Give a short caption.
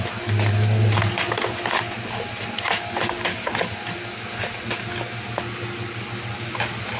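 Handling noise: scattered sharp clicks and taps in quick clusters, over a steady low hum.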